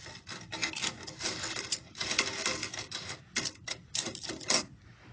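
Gold-tone metal filigree leaf necklace clinking and clicking as it is pushed into place by hand on a countertop: a run of quick, light, uneven clicks, the sharpest one near the end, stopping about five seconds in.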